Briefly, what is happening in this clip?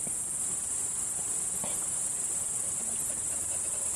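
A chorus of night insects chirring without a break, a continuous high-pitched trill.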